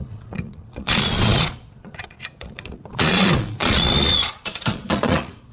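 Cordless driver with a Torx bit spinning out the screws that hold the solenoids to a VW 01M/01P automatic transmission valve body, in three short runs of about half a second each. Light metallic clicks follow near the end.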